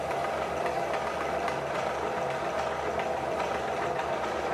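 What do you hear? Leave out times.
Meat grinder running steadily with a light rattle from its turning auger while it grinds chocolate wafers into strands.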